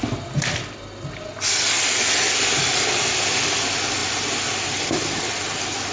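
A wooden spatula clicks the nuts against a steel pot. About a second in, a sudden loud sizzle starts as sugar syrup is poured onto the hot roasting nuts, then slowly dies down.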